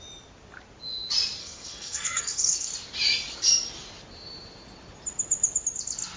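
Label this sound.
bird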